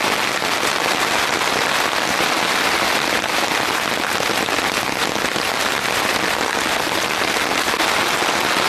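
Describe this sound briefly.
Heavy rain falling steadily, a dense, even patter of countless drops with no let-up.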